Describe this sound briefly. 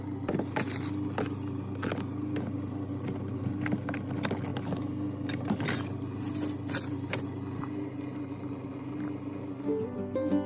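Plastic food containers and produce bags being handled and stacked on refrigerator shelves: irregular scrapes, rustles and clicks over a steady low hum.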